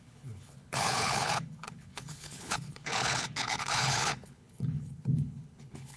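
Handling noise from a corded handheld microphone being gripped and fitted into its stand: two rough rasping bursts, one about a second in and a longer one at about three to four seconds, with shorter knocks between.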